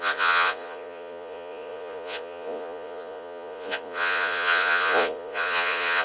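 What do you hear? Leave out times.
A hand file scraping along a wooden hammer handle clamped in a vise, in short bursts of strokes separated by pauses. A faint steady hum sits underneath.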